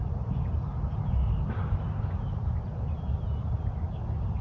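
Steady low rumble of outdoor ambience, typical of wind on the microphone, with a few faint bird chirps.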